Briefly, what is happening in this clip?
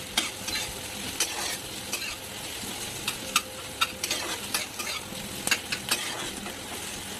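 Sliced onion sizzling steadily as it fries in hot mustard oil in a kadai.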